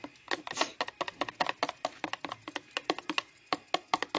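Beaten eggs being whisked in a thin plastic tub: a utensil clicking quickly and unevenly against the plastic, several strokes a second.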